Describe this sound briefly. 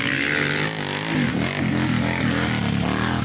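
Quad bike engine revving hard as it races over the dirt track, its pitch climbing and falling again and again.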